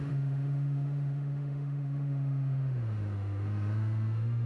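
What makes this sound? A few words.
jet ski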